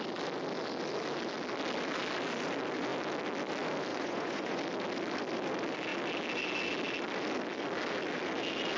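Many motorcycles riding slowly past in a parade, their engines making a loud, steady, massed drone.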